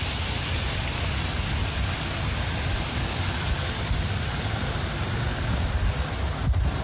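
Battery-powered JAKKS Pacific PowerTrains toy diesel locomotives, several trains at once, running on plastic track: a steady whirring hiss from their small motors and wheels over a low uneven rumble, with a single thump about six seconds in.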